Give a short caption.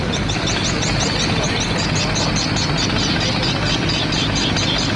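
Small birds chirping in quick repeated series over a steady low engine drone.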